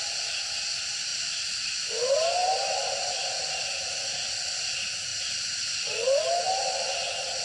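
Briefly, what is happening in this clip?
Whale calls.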